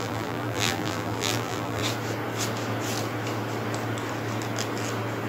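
Thin cord being handled and pulled through the fingers while strands are woven over and under: soft rustling with a dozen or so light, scattered ticks, over a faint steady low hum.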